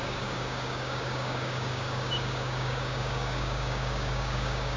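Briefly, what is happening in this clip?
Haas TM-1P CNC mill roughing a pocket in 304L stainless steel with a roughing end mill under flood coolant: a steady machine hum under the hiss of coolant spray.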